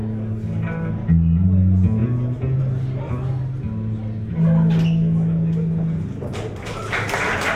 berlin, skalitzer straße: monarch club - the city, the country & me: monarch club
michael hurley in concert
the city, the country & me: may 15, 2013
Berlin, Germany, 15 May 2013, ~22:00